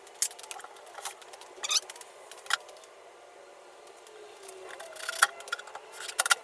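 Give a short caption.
Scattered light clicks and small metallic clinks from small hardware and tools being handled while a flat-pack cabinet is assembled.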